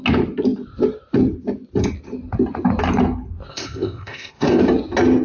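Screwdriver turning screws into a desktop PC's steel drive cage to fix a hard drive in place: an irregular run of short metallic clicks, knocks and scrapes.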